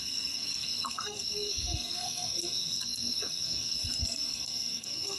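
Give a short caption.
Steady high-pitched chirring of insects, with scattered soft knocks and clicks of kitchen work.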